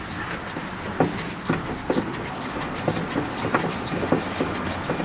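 Beech-dowel support leg being unscrewed by hand from its threaded rod under a bed platform: quiet rubbing and turning noise with about six light knocks scattered through.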